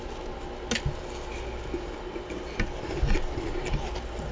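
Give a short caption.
Freezer frost being crunched close to the microphone.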